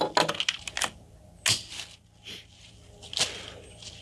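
Metal clicks and clacks of a .22 rifle being reloaded: a quick run of small clicks in the first second, then single sharper clacks about a second and a half apart.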